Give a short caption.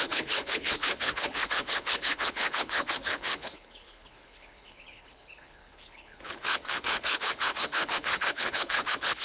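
Curved pruning saw cutting through a log with fast, even back-and-forth strokes, in two runs.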